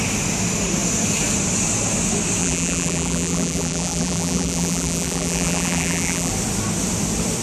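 Steady roar of a large indoor arena's background noise, with a couple of faint, brief higher tones about one and five and a half seconds in.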